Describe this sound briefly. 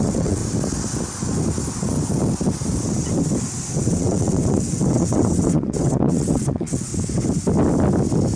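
Airless paint spray gun on an extension pole hissing steadily as it sprays a soffit.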